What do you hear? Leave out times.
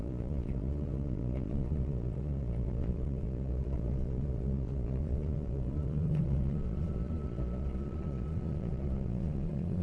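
British Rail Class 197 diesel multiple unit under way, heard from inside: the underfloor MTU six-cylinder diesel engine hums steadily over the rumble of the wheels on the track.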